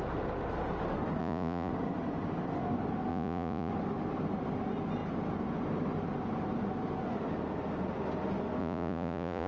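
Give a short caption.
Small passenger ferry's engine running steadily under way.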